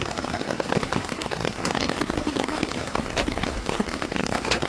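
Heavy rain falling on a tarp overhead: a dense scatter of sharp drop impacts over a steady hiss.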